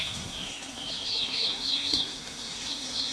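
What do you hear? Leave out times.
Songbirds singing in spring woodland.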